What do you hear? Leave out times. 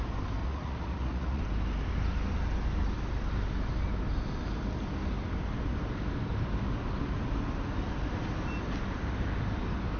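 Steady city road traffic: a continuous rumble of cars and trucks.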